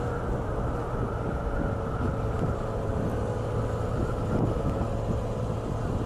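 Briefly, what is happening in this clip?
Yamaha XJ6 motorcycle's inline-four engine running at a steady cruise, with wind on the microphone.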